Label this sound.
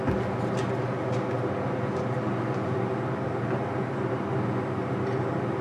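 welding arc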